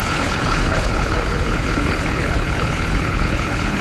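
A car or truck engine idling steadily, a low rumble: the vehicle that will pull the tower up on its tying wire.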